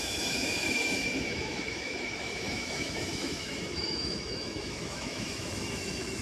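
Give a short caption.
ÖBB electric locomotive and double-deck coaches running past along the platform.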